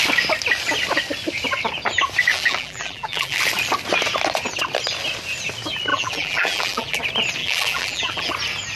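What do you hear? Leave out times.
A flock of domestic chickens clucking and calling continually while they peck at feed, with a few louder sharp calls standing out.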